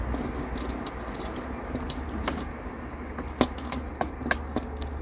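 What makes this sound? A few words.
wire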